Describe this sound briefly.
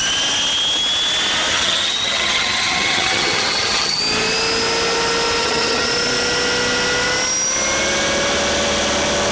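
Align T-REX 600 RC helicopter's motor and rotor drivetrain, heard from a camera mounted on the helicopter.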